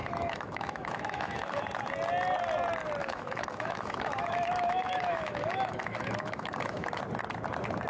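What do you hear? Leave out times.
A small crowd applauding.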